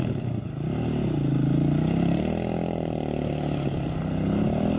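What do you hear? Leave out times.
Triton 450 SuperMoto quad's engine revving up and falling back again and again as the quad slides on loose dirt.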